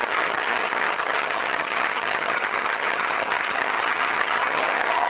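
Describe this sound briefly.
Audience applauding steadily, with the cast on stage clapping along.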